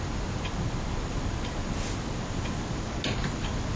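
Steady background hiss of the recording with a few faint ticks and one sharper click about three and a quarter seconds in.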